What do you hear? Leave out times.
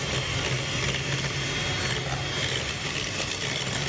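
Electric hand mixer running with a steady motor hum, its beaters whisking chocolate cupcake batter in a glass bowl.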